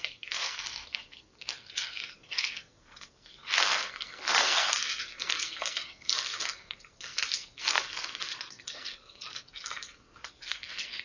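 Disposable isolation gown and surgical mask ties rustling and crinkling in irregular bursts as the mask's strings are tied behind the head with the arms raised.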